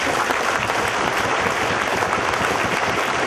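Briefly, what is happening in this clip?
Audience applauding: dense, steady clapping that breaks out all at once and holds at full strength.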